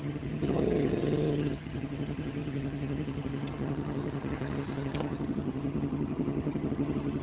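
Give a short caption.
Motorcycle engine running as the bike rides slowly through town.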